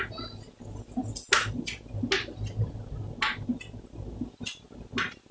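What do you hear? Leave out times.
Chalk writing on a blackboard: a string of short, scratchy chalk strokes and taps, unevenly spaced.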